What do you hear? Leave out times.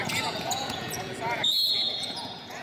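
Basketball being dribbled on a hardwood gym floor, with several short high-pitched squeals of the kind made by sneakers or a referee's whistle, over the chatter of players and spectators in a large gym.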